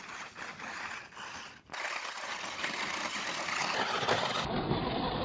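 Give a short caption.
Radio-controlled rock crawler working its way over rock: scraping and grinding of tyres and chassis on stone along with its small drive motor, cut off abruptly and resumed several times.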